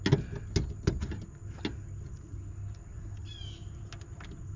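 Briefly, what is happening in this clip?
Screwdriver and hands working on parts in a package unit's sheet-metal control panel: a few sharp clicks and taps.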